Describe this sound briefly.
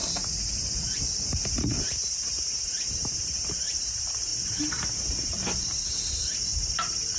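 Steady high-pitched insect chorus.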